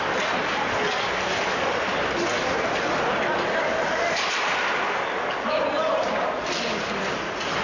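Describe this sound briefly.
Live ice hockey play in an indoor rink: a steady, echoing din of indistinct shouting and chatter, broken by sharp knocks and clacks of sticks and puck and the odd thud against the boards.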